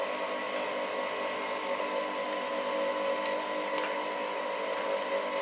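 Industrial sewing machine running with a steady, even hum while stitching gathered cotton fabric, with a few faint clicks.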